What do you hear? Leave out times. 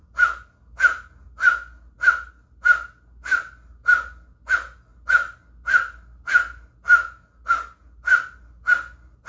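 Kundalini breath of fire done through an O-shaped mouth.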